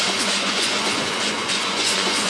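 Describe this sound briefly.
Freight train box wagons rolling past at close range: a steady loud rumble and clatter of steel wheels on the track, with a steady low hum underneath.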